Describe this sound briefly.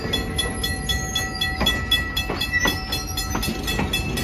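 Passenger railcars rolling slowly past close by: wheels clicking over rail joints with thin, steady squeals from the wheels on the rails.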